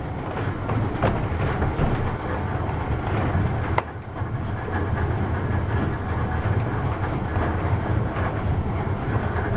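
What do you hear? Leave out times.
Nishi-Shigi Cable Ko 7-type funicular car No. 8 running downhill on its rails.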